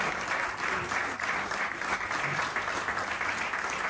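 Audience of a crowded hall applauding, a steady dense clapping that holds throughout.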